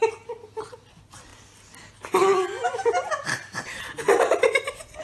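People laughing in short peals, starting about two seconds in and loudest near four seconds.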